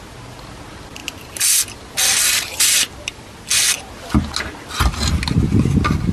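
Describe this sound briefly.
Needle-nose pliers and hands working on an old coffee grinder's wooden base and metal parts: irregular clicks, knocks and scrapes.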